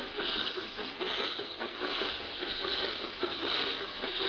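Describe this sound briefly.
Belgian SNCB type 29 steam locomotive pulling away with a train.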